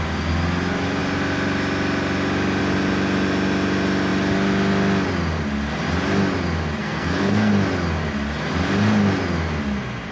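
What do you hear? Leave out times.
2016 Foton Tunland's 2.8-litre Cummins four-cylinder turbo-diesel being revved while stationary: repeated short throttle blips and two longer holds at raised revs.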